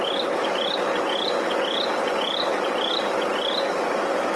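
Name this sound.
car engine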